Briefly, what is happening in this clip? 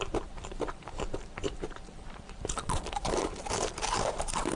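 Close-miked crunching and chewing of Utz honey wheat braided twist pretzels: a steady run of crisp bites and chews.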